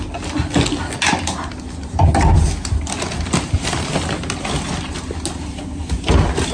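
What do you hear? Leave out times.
Rustling thumps and knocks as a person comes in carrying a quilted bag.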